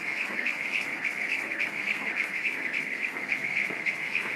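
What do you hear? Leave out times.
Jump rope skipping at a fast, steady pace.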